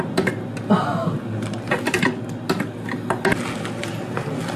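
Irregular light clicks and taps of handling while cream is piped into a paper-wrapped sponge cake, with a faint voice briefly about a second in.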